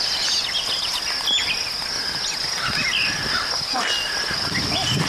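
Field ambience: a steady high drone of insects, with scattered short bird chirps over it. Low rustling footsteps in grass come in near the end.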